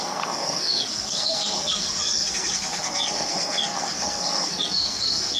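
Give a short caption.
Male crested bunting singing: short, high chirping notes repeated over and over, over a steady high hiss.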